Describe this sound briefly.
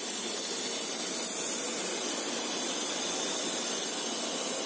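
Rubber extrusion and vulcanization line machinery running with a steady, even hiss.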